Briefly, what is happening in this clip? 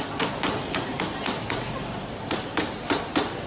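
A cloth-wrapped mallet is pounding skewered grilled bananas flat on a plastic cutting board.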